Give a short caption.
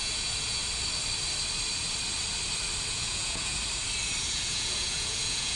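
Forenta 604AFL steam-air form finisher jetting steam up through a dress on its form.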